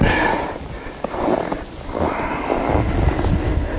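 An ice-filled car wheel set down on packed snow with a single dull thump, followed by faint, uneven rustling and crunching.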